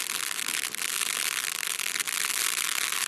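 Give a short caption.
Fountain firework burning: a steady hiss of spraying sparks, with scattered sharp pops and crackles.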